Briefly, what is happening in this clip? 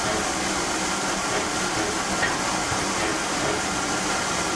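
USATC S160 steam locomotive standing at a platform with steam hissing steadily.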